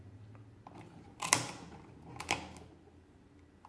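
Mechanism of a 1920s Rapid pinwheel calculator worked by hand: three sharp metal clicks, the loudest about one and a half seconds in, another a second later and one near the end.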